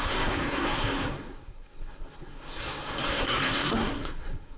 Sound effects > Objects / House appliances
FOLYProp-Tascam DR05 Recorder, CU Curtain, Shower, Old Fashioned, Open, Close Nicholas Judy TDC
An old-fashioned shower curtain opening and closing.
close, curtain, foley, old-fashioned, open, shower, Tascam-brand, Tascam-DR-05, Tascam-DR05